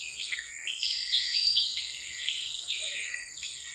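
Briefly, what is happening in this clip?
Wild birds chirping and calling continuously in many short, irregular notes, over a steady high-pitched drone of insects.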